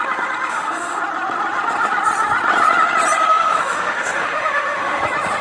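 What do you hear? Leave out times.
Axial SCX6 1/6-scale RC rock crawler's electric motor and gears whining as it climbs rock, the pitch rising and falling with the throttle, with scattered clicks and scrapes of tyres on stone.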